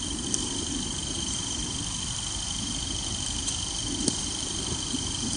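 A steady high insect trill over a low rumble of wind on the microphone, with a couple of soft knocks in the last two seconds.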